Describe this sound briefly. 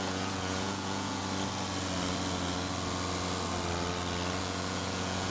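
Metrac mountain tractor's engine running steadily as it drives across a steep meadow.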